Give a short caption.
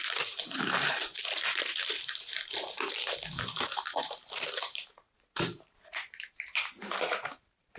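Kit Kat Gold wrapper being torn open and crinkled by hand.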